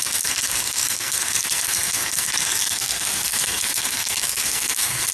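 Hot oil sizzling faintly under raw filled dough pies frying in an electric griddle pan, with a steady run of fine crackles.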